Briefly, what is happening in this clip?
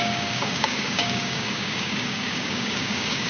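Chicken fillet strips sizzling steadily in hot oil over high heat in a nonstick pan, turned with a spatula that knocks against the pan a few times.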